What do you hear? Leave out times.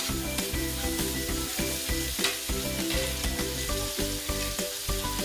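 Garlic, onion and tomato sizzling in hot oil in a metal wok, stirred with a metal spatula that scrapes and clinks against the pan.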